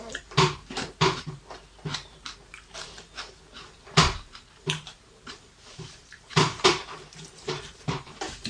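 A person chewing food close to the microphone: a string of short, irregular wet smacks and clicks from the mouth, with one louder smack about four seconds in.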